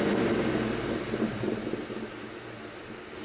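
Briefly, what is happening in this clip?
Ford F-150's 5.4L three-valve Triton V8 through a Corsa cat-back exhaust, running steadily.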